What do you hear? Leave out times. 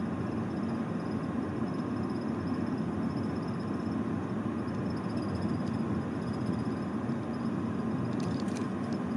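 Steady motor-vehicle engine and road noise.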